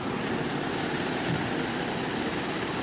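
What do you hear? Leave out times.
Steady rushing room noise, even and unchanging, with a few faint light clicks.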